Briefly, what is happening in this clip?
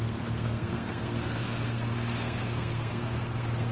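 Motorboat engine running at a steady drone as the boat cruises over calm water.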